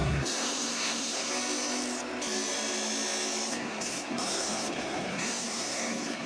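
Abrasive chop saw's cut-off wheel grinding through a rusty steel saw blade. The high grinding hiss breaks off briefly several times as the wheel is lifted between cuts.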